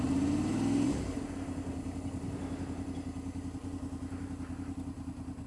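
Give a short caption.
Honda VFR800's V4 engine running while riding at moderate speed.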